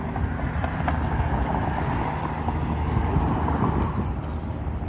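Steady road traffic noise with a low rumble, swelling in the middle as a vehicle passes.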